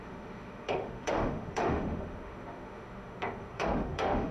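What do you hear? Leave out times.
Hammer striking a steel cold chisel set in the hacksaw slot of a soldered copper pipe joint held in a bench vise, pounding to split the fitting and peel it back to expose the solder. Sharp metallic blows come in irregular bunches of several quick strikes with short pauses between.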